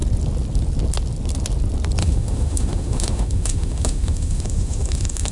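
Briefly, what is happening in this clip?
Wood campfire crackling: irregular sharp pops and snaps from the burning logs over a low, steady rumble.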